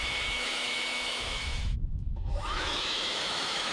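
Handheld Bulle electric blower running at full speed with a high, steady whine, blowing water off a car's wet paint. About two seconds in it cuts out, then spins back up with a rising whine.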